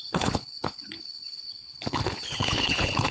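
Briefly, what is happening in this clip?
Spotted doves fighting.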